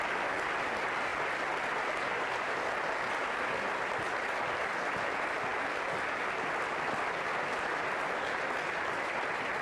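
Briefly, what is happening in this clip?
Audience applauding.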